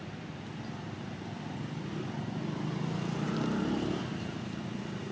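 A motor vehicle's engine passing nearby, a low rumble that grows louder about two and a half to three and a half seconds in and then fades.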